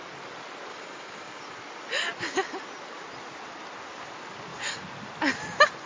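Steady rush of shallow river water and wind on the microphone, with a person's voice calling out briefly about two seconds in and again about five seconds in.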